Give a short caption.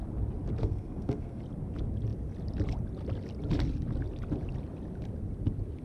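Wind buffeting the microphone of a camera mounted on a sit-on-top kayak, with water lapping against the hull and scattered short knocks and clicks.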